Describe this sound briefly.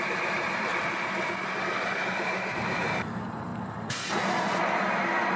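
Rollback truck's engine running steadily with a high whine, driving the bed winch that pulls a truck up onto the bed.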